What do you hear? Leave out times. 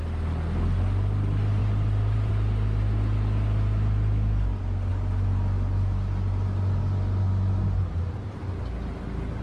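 Outboard motor of a small aluminium tinny running steadily at speed, with water rushing along the hull. The engine note shifts a couple of times.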